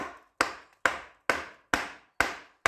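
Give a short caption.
A wooden mallet tapping the steel drive hub down onto the splined shaft of a Linde HPR100 hydraulic pump.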